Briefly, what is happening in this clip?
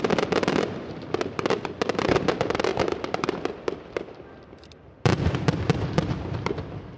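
Aerial fireworks display.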